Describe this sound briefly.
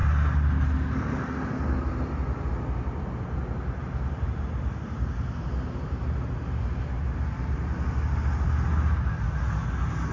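Airbus A380 jet engines at takeoff power, a steady low rumble.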